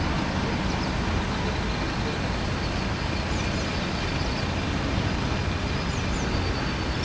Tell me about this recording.
Cars passing by, a key feature of the main street. The square is surrounded by a parking and Konstantinou Zavitsianou street.